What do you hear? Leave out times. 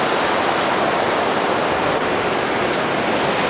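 Steady faint hiss of room noise.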